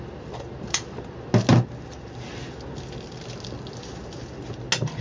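A few sharp clinks and knocks of hard objects: one about a second in, a louder pair just after it, and another near the end, over a steady low hiss.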